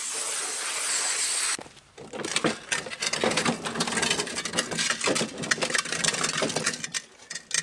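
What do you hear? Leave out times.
Water from a garden hose spray nozzle hissing and splashing onto a cylinder mower's reel and housing, rinsing off the lapping paste, in several stretches that cut off abruptly.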